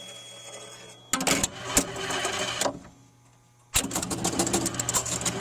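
Electromechanical pinball machine's works clattering during play: bursts of rapid clicking from relays, switches and solenoid coils over a steady low hum, with a short lull about two and a half seconds in before the clicking picks up again.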